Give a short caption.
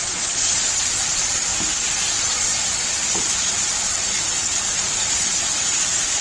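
Chicken pieces sizzling steadily as they fry in a wok, with a few light clicks of metal tongs against the pan and meat as the pieces are turned.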